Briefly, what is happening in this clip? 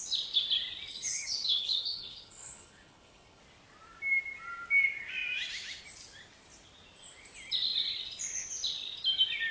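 Songbird singing.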